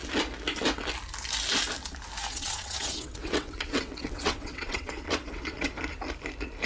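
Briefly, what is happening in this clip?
Close-miked eating sounds: Indomie Mi Goreng fried instant noodles wrapped in roasted seaweed sheets being bitten and chewed, a dense run of wet mouth clicks and crackles, with an occasional click of wooden chopsticks.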